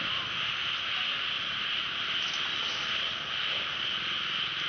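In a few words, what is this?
insects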